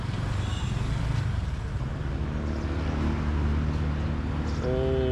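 Motorbike engine running steadily with road noise, its hum settling to an even pitch about halfway through; a person's voice is heard briefly near the end.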